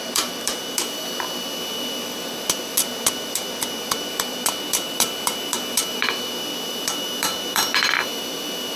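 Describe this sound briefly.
Three-pound hammer striking a hot steel bar on the anvil's edge, rolling the bar's end into a tight scroll.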